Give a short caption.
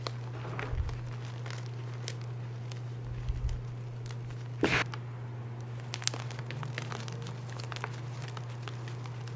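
Crumbled reformed gym chalk crushed and sifted by hand: dry crunching and crackling of chalk chunks and powder in scattered bursts.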